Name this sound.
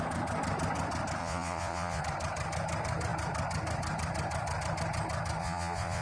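tractor engine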